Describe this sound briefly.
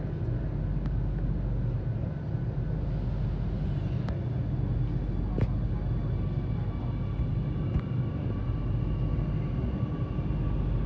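SMRT Circle Line C830C metro train running through a tunnel, heard from inside the car: a steady rumble of wheels on track.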